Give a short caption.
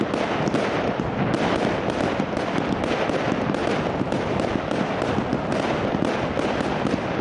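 Fireworks display.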